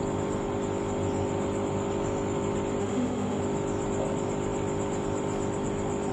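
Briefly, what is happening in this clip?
Aquarium air pump and filter running: a steady electric hum with a thin high whine over a constant bubbling hiss.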